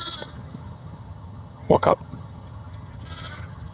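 Sheep bleating twice: a louder, wavering bleat at the very start and a fainter one about three seconds in.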